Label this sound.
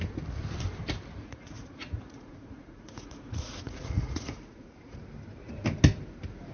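rustling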